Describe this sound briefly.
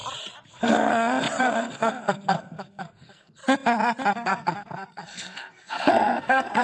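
A kuntilanak ghost's cackling 'hihihi' laugh in a woman's voice, in about five long bursts of rapid pulses with short gaps between them.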